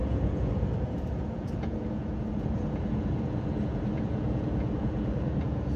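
Hino tractor unit's diesel engine running under way with road noise, heard inside the cab. The engine sound grows louder about five and a half seconds in and a higher tone joins it near the end.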